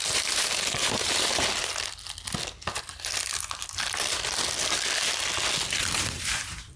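Plastic shrink wrap being peeled off a Blu-ray case and crumpled in the hands: dense crinkling and crackling that thins out about six and a half seconds in.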